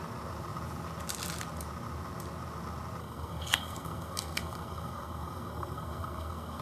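Brief handling sounds of a sealed microwavable rice cup with a foil lid being picked up and turned in the hands: a short rustle, then a sharp click about three and a half seconds in, the loudest sound, and a smaller click just after. A steady low hum runs underneath.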